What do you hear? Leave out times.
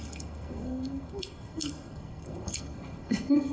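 Metal spoon and fork clinking and scraping against a plate in a string of sharp clinks, with chewing between them.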